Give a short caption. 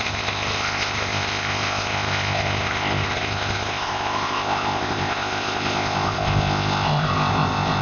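Heavy diesel tractor engines running.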